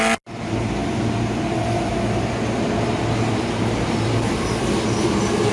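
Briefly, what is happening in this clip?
An engine revving up.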